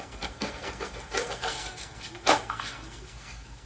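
Small white cardboard jewelry box being opened by hand: a run of short rubbing and scraping sounds as the lid is worked off, with one sharper, louder scrape about two and a half seconds in.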